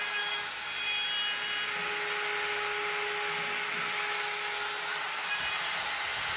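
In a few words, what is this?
CNC router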